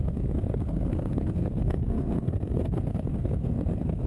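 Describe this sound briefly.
Indian cruiser's V-twin engine running at a steady cruising speed, mixed with wind rushing over the microphone. The sound holds even, with no revving or gear changes.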